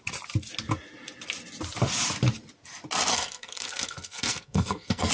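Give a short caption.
Plastic packaging crinkling and rustling as plastic-wrapped items are pulled out of a cardboard shipping box, with a few light knocks.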